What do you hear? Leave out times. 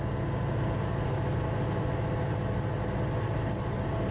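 Diesel locomotive of a moving passenger train running steadily, heard close up from the outside of the locomotive: a loud, continuous low engine drone over the noise of the wheels on the rails.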